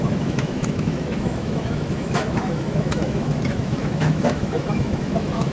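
A metal ladle clinking and scraping against a metal pot while braised beef is ladled out into bowls, a sharp clink every second or so, over a steady low mechanical rumble.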